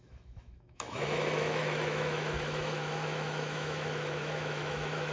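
Personal blender switching on about a second in and running steadily at one speed, its motor humming under the churn of a milkshake of milk, ice cream and cereal being blended.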